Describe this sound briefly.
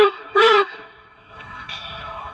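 Replica Union Pacific No. 119 steam locomotive blowing its whistle in one long blast and a short toot.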